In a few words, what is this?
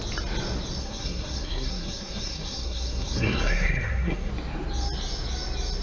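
chirping animal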